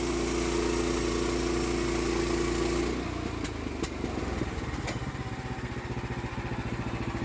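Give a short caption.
Woodland Mills portable bandsaw mill's gas engine idling.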